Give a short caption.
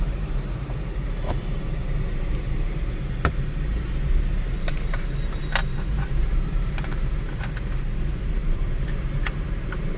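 Steady low rumble, with scattered light clicks and knocks as a car's steering wheel is fitted back onto the column.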